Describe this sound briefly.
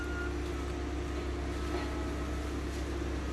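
Heavy logging machine's diesel engine running steadily, with its backup alarm beeping in four separate spells as it reverses. A few short whining sweeps from the machine rise above the engine now and then.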